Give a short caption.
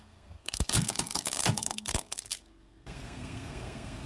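Car tyre rolling over and crushing brittle objects.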